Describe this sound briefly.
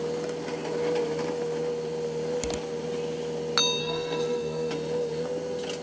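JCB 3DX backhoe running under load, a steady hydraulic whine over the diesel engine as the bucket scrapes debris off the road.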